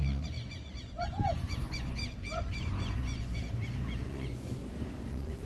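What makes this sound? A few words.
dog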